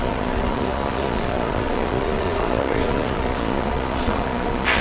Jaroczynskiego, Poznan - changing room
ambience of a restaurant recorded in the staff changing room. staff conversations, AC hum, cutlery rattle, moving about cooking utensils in the kitchen, beep of the convection oven. the restaurant wasn't very busy at the moment (sony d50 internal mics)